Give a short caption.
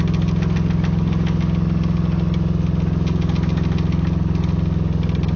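Small Yanmar diesel engine of a 2004 Daewoo Solar 010 mini-excavator running steadily as the machine drives through snow, with light clattering over the engine sound.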